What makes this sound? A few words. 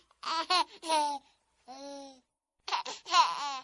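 laughter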